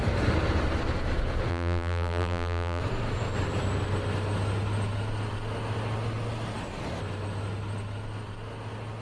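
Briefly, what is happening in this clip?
Truck engine running steadily, a recorded sound laid over the footage rather than anything the plastic toy truck makes.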